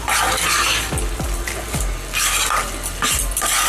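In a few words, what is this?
spatula stirring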